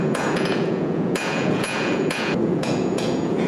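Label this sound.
hammer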